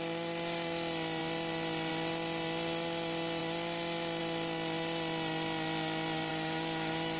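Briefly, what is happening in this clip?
Maruyama MB2300 brush-cutter engine, a small two-stroke, ticking over at idle.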